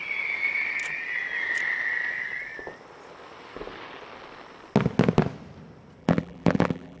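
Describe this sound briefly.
Aerial fireworks shells bursting in a series of sharp booms, about ten in all, several in quick pairs.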